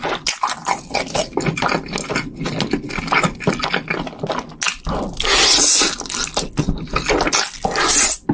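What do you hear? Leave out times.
Close-miked eating of spicy stir-fried fire noodles and a fish-cake bar: wet chewing and smacking clicks throughout.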